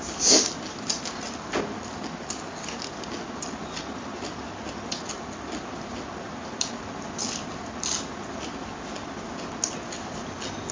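Close-up mukbang eating sounds: scattered short clicks and smacks from chewing and from fingers working rice on a plate, over a faint steady hiss. The loudest click comes about half a second in.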